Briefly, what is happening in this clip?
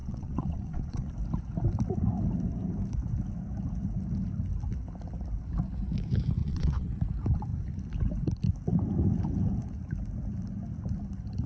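Muffled underwater noise picked up by a camera held below the surface: an uneven low churning rumble of moving water, with scattered small clicks and knocks.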